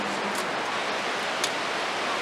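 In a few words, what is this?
river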